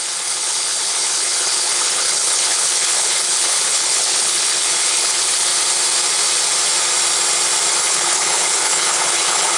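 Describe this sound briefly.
Wood-Mizer LT35 portable bandsaw mill running and sawing a large white oak log, in cut-together stretches: a steady mechanical sound.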